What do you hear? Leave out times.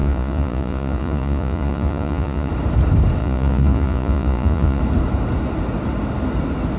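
Steady low rumble of engine and road noise heard from inside the cabin of a moving 1989 Mercedes-Benz 560 SEL.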